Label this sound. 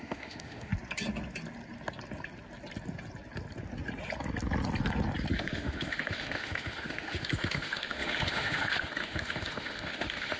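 frying oil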